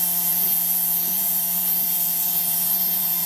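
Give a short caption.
Abrasive blast cabinet running: a steady hiss from the blast gun as it blasts pressed-steel toy parts, over a steady motor hum.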